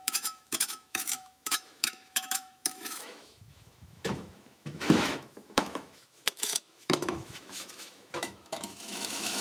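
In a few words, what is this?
masonry work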